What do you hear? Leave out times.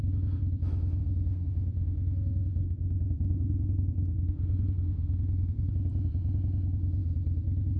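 Harley-Davidson Twin Cam 103 air-cooled V-twin with Vance & Hines Long Shot exhausts, running steadily at low revs.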